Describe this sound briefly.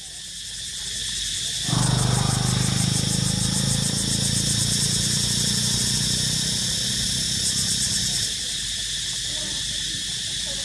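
Steady, high-pitched droning of insects.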